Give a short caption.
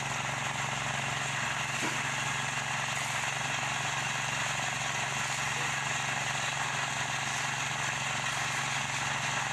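One-bagger concrete mixer's small engine running steadily at a constant speed, turning the drum, with a low, unbroken hum.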